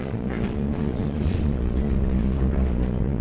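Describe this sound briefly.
City bus running through traffic, heard from inside the passenger cabin.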